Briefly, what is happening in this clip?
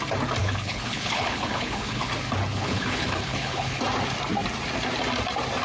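Diesel dump truck's engine running as it backs to the tipping point.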